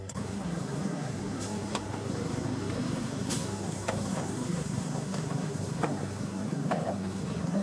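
Scattered metal clinks and light knocks as the blower housing with its recoil starter is handled and lifted off a Tecumseh lawn mower engine, over a steady low drone from another running machine.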